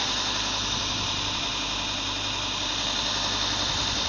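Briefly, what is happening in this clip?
Electric motor of a Robert Sorby ProEdge sharpener running steadily, spinning a buffing mop charged with green honing compound while a plane blade is honed against its underside. It gives a constant hum with a steady high whine.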